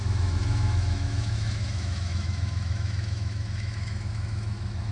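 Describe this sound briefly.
CSX diesel freight locomotives passing close by. After a cut, a diesel locomotive's engine drones steadily and grows slowly louder as it approaches.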